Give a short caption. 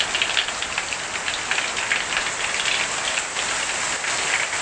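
Hail and heavy rain pelting a roof and garden: a dense, steady hiss peppered with many small sharp ticks.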